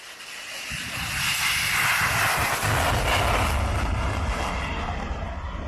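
Fighter jet's engines taking off and climbing away, the jet noise swelling from the start and loudest around the middle, with wind buffeting the microphone.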